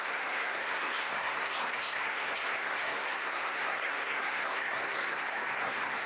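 Audience applauding: many people clapping in a steady, dense round of applause.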